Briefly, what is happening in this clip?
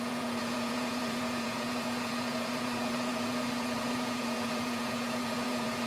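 Metal lathe running steadily while turning an aluminium part with an insert cutting tool: a constant machine hum with one strong steady tone over an even hiss.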